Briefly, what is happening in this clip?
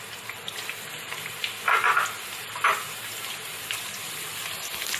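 Sliced onions sizzling steadily in hot oil in a wok, frying toward a light pink. A few sharp knocks and clatters.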